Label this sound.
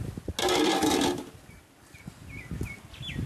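pot lid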